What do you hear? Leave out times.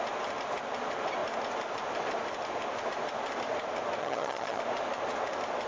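Cab noise of an FS E.656 electric locomotive running at speed along the line: a steady rumble and rattle from the cab and track.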